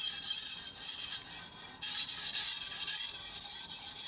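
Shun Premier chef's knife being sharpened on a whetstone: the steel blade is pushed back and forth across the stone in quick scraping strokes. The strokes ease off for a moment about one and a half seconds in, then carry on.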